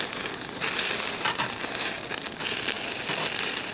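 Gar fillets sizzling on a wire grill rack over a gas flame, with irregular sharp crackles and pops.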